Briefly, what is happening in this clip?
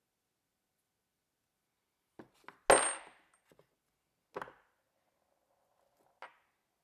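Steel pistons and connecting rods clacking against each other and the bench as they are handled. A few small clicks.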